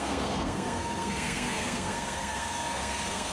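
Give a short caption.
Carpet-cleaning extraction wand pulled across carpet.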